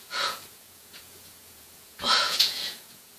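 A woman's effortful breathing during plank crunches: a short breath under half a second in, then a longer, louder exhale about two seconds in.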